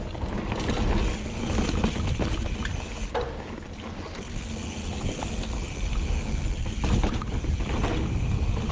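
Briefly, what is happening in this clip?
Hope Pro 4 rear hub's freehub buzzing loudly as the mountain bike coasts, cutting out briefly several times when the rider pedals. Heavy low rumble of wind and trail noise on the helmet-mounted microphone runs underneath.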